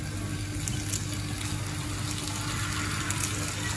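Potato slices frying faintly in a pan, a steady quiet sizzle, with light ticks as more slices are laid in, over a steady low hum.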